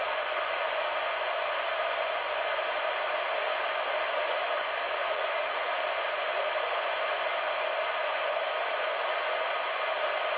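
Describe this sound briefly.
Steady hiss of static from a CRT SS 9900 CB transceiver on 27.555 MHz upper sideband, with no station coming through. The hiss is band-limited, even and unbroken.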